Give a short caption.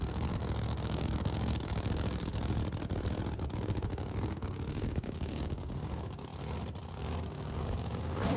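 Big-tire drag car's engine running loudly at idle as the car rolls slowly up the track toward the line.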